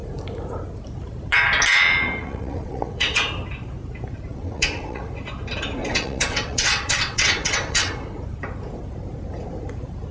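Nut, bolt and spanner clinking against the iron bed frame's leg lug as the bolt is fitted and tightened: a ringing metal clink about one and a half seconds in, then a run of quick sharp clicks from about four and a half to seven and a half seconds in.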